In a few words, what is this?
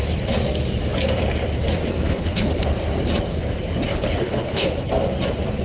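knocking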